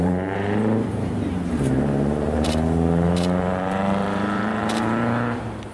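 A car engine accelerating, its pitch rising, dropping back about one and a half seconds in as it shifts gear, then rising again through most of the rest. Several sharp clicks are heard over it.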